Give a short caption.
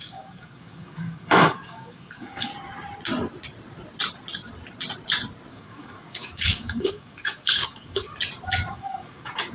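Close-miked chewing of a mouthful of fish curry and rice, with irregular wet mouth clicks and smacks throughout.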